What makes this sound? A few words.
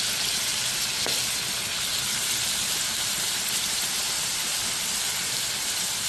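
frying food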